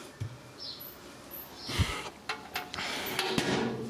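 Handling noises: a dull knock about halfway through, then a run of short clicks and rattles as parts of an antique fridge's interior are handled.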